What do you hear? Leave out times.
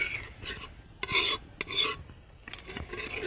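A spoon stirring and scraping in a cooking pot.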